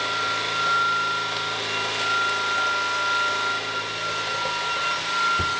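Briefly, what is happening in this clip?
Shark WandVac System cordless vacuum cleaner with its floorhead switching on.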